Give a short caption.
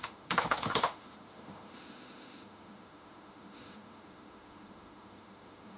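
Typing on a PowerBook G4 laptop keyboard.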